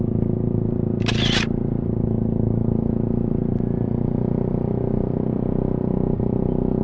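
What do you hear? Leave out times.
Motorcycle engine running at a steady pitch while riding.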